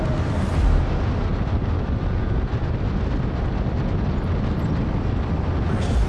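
Wind buffeting the microphone of a motorcycle riding at speed: a steady, dense low rumble.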